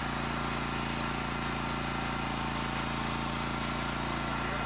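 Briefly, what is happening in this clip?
Champion 100520 inverter generator engine running just after starting.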